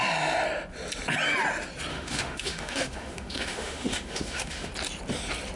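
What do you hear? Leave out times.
Eating sounds from singju (a raw salad) eaten by hand: chewing, crunching and lip smacks, with many small clicks.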